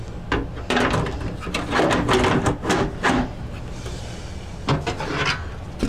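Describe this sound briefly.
Side panels of a Cooler Master HAF XB EVO PC case being handled and fitted back onto the case: scattered knocks, clicks and short scrapes.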